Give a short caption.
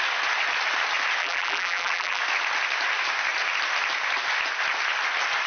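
Large audience applauding: loud, dense, steady clapping that starts suddenly and keeps an even level.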